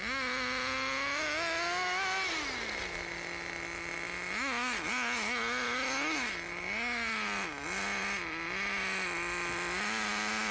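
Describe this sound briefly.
Thunder Tiger Tomahawk BX RC buggy's motor running under throttle, its pitch rising and falling over and over as it speeds up and slows down, with a steady high whine underneath.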